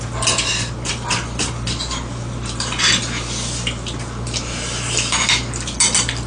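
Spoons and chopsticks clinking against stone bowls and side dishes, many short irregular clicks as several people eat, over a steady low hum.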